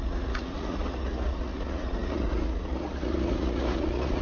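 Aprilia Tuareg 660's parallel-twin engine running steadily as the motorcycle rides a dirt trail at low speed. Its note grows stronger about halfway through as the bike picks up speed.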